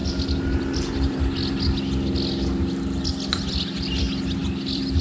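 Small birds chirping and twittering over a steady low hum and a fluttering low rumble.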